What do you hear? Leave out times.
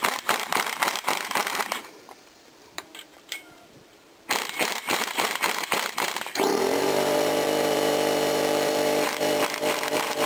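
Cordless impact wrench running on the threaded rods of a strut spring compressor to back it off. It hammers rapidly in two bursts.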